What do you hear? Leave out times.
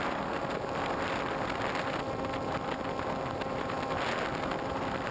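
Onboard microphone of an RC model plane in flight: the motor and propeller drone steadily, mixed with wind rushing over the microphone.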